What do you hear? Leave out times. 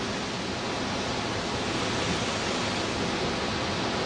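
Ocean surf washing in over a rocky shoreline: a steady rush of water that swells a few times as waves break.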